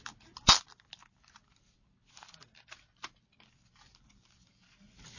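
Clear plastic wrap on a CD crackling and tearing as it is pulled open: two sharp crackles right at the start, then scattered smaller crinkles, and soft rustling near the end.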